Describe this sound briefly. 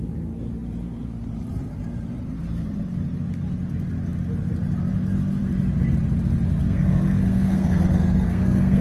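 A race car's engine revving hard through quick gear changes.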